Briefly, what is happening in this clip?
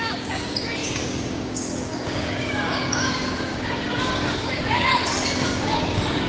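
Basketball game sounds on a hardwood gym floor: sneakers squeaking in short bursts and a ball bouncing, with voices calling out in the echoing gym.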